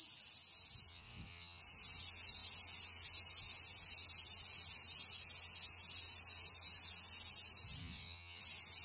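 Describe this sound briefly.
Cicadas droning in a steady, high-pitched chorus.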